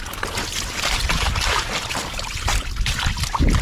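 Water sloshing and splashing in irregular bursts, with a low thump about three and a half seconds in.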